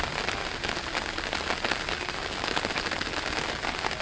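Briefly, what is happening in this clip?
Steady rain falling on the flooded rice paddy's water.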